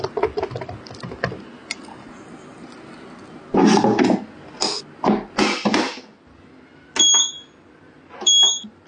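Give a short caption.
A run of kitchen preparation sounds: clicks, scrapes and liquid sounds of utensils in a ceramic pot and a glass bowl as milk and mango purée are mixed.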